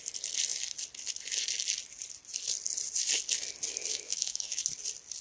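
Crinkly plastic packaging crackling and rustling in the fingers as it is handled and felt for its opening; faint, irregular small crackles.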